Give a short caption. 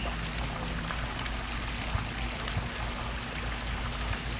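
Water running and trickling steadily in a ditch.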